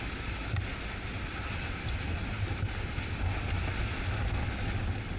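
Steady low rumble of a sportfishing boat's engine under way, with wind and water noise, and a single knock under a second in.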